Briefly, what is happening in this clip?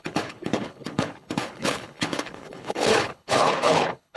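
Hands rubbing and squeezing a filled rubber balloon.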